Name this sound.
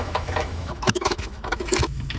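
hand tools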